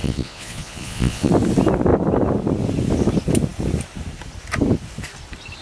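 Loud rustling and scuffing, with a few sharp knocks, over a couple of seconds in the middle, with faint high chirping calls in the first second and a half.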